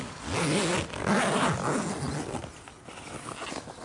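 Zipper on the end wall of an Opus OP4 inflatable annex being pulled along its zip line around the tent fabric. The zipping is loudest in the first two and a half seconds and then dies down.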